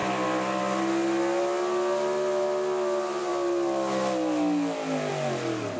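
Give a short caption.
Super stock gas pulling trucks' engines running at high revs while dragging a weight sled, two runs one after the other.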